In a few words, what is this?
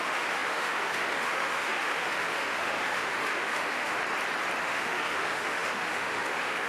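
applause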